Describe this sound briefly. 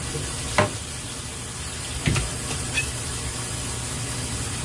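Tap water running steadily onto a large stone flounder on a cutting board as it is rinsed and cleaned. A few short, sharp knocks come through the water noise.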